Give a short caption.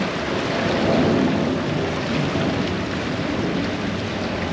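Flowing water of a small urban brook, a steady rush and splash.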